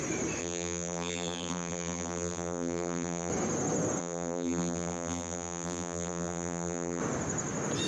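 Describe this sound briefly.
A steady, high-pitched insect chorus drones throughout.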